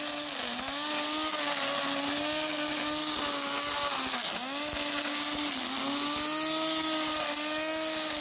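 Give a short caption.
Parkside PRT 550 A3 electric grass trimmer's 550-watt motor running with its twin nylon line whirring.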